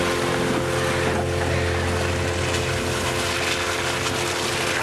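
Jeep Wrangler engine running at crawling speed as the vehicle rolls past, a steady low rumble that slowly fades.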